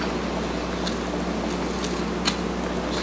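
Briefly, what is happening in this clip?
Carving knife paring wood from a hand-held block, a scattering of short, faint crisp cuts, over a steady low hum.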